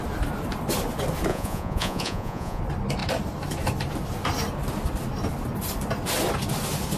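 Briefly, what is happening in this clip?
Handling noise of a wooden clothes hanger and a pair of trousers: a handful of irregular sharp clicks and knocks as the hanger is handled and hooked onto a garment steamer's stand, over a steady low background.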